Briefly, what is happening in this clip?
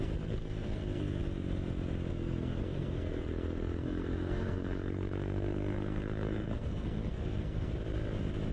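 Motorcycle engine and exhaust heard from the rider's seat under way.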